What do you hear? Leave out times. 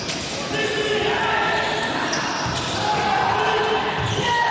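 Indoor futsal play heard across an echoing sports hall: the ball being kicked and bouncing on the court, with players' and spectators' voices in the background.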